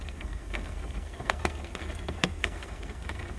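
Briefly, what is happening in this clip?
Light rain on a car windshield, heard from inside the car: many scattered drops tick on the glass over a steady hiss. A steady low rumble runs underneath.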